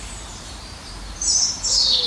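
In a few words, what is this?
train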